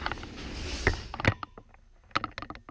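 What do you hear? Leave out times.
A run of clattering knocks and clicks over a low rumble.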